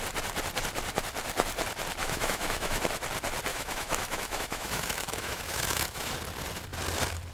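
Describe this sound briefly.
A full bag of charcoal being handled, the lumps shifting and rubbing together inside the bag in a dense crackle of small clicks and rustles.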